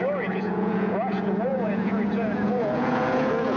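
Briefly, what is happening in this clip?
Junior sedan race cars running together on a dirt speedway oval, their engines held at high revs in a steady drone.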